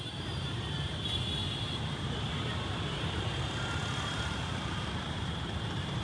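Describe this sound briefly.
Dense, slow-moving traffic of motorcycles and auto-rickshaws packed in a crowd: engines running steadily, horns tooting now and then, and many voices throughout.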